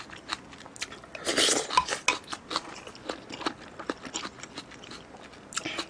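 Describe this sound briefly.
Close-miked eating sounds: utensils clicking and scraping against a platter and bowl of thick curry, with chewing between.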